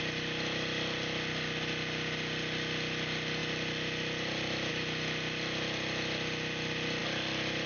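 Small 2.5-horsepower engine driving an alternator as a homemade welding generator, running steadily at a constant speed. The sound cuts off abruptly near the end.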